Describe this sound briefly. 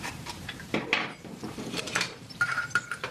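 Small metal parts being handled and screwed together: repeated clicks, taps and clinks of a screwdriver, screws and an aluminium fan bracket.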